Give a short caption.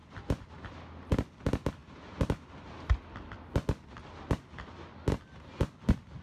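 Fireworks going off.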